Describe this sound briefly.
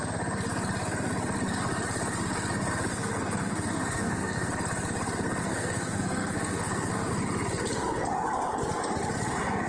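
MTD B135 ride-on lawn tractor running steadily while mowing grass, its engine and cutting deck heard from the driver's seat.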